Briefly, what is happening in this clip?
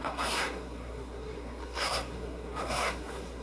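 Kitchen knife cutting through a raw red potato onto a plastic cutting board.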